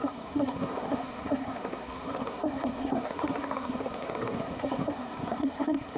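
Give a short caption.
Underwater sound on a coral reef, picked up by a submerged camera: a steady low rumble of moving water with many scattered sharp clicks and crackles.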